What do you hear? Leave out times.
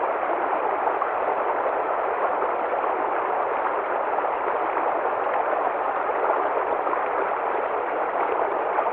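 Small forest stream flowing over rocks: a steady, even burble of running water.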